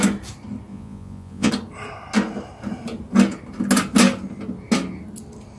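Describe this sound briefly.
Irregular metallic clicks and knocks of a shifting spanner working bolts out of a steel safe door panel.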